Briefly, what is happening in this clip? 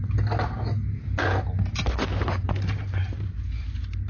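Hands working around a car's under-dash fuse panel and plastic trim: scattered clicks, scrapes and rustles of plastic and wiring.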